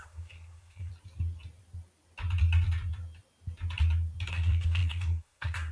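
Typing on a computer keyboard: irregular runs of key clicks, a few scattered keystrokes at first, then busier runs from about two seconds in.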